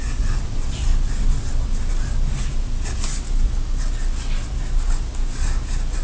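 Steel Omniflex flex nib of a Conklin Duragraph fountain pen scratching across lined paper as a word is written in cursive: a run of short, scratchy strokes, loudest about a half to one and a half seconds in.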